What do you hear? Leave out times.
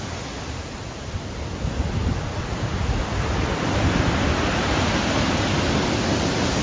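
Storm surf on the Black Sea in a six-point sea.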